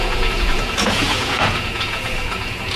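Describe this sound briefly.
Several sharp clicks and knocks.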